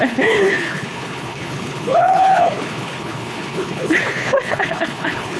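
A person's short hooting cry, one call that rises and falls, about two seconds in. Short shouts and splashing follow near the end as a body slides off a rock into a pool, over the steady rush of a small waterfall.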